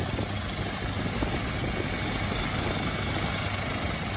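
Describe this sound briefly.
Helicopter hovering low overhead, its rotor beating steadily over a constant engine hum.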